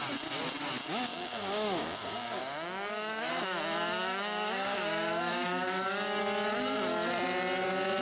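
Two racing two-stroke mopeds revving in rising and falling blips at the start line. About two and a half seconds in they launch and accelerate hard, the engine pitch climbing with sudden dips at each gear change.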